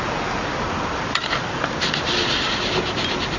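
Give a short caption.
Baby long-tailed macaque giving short, high, arched squeaks.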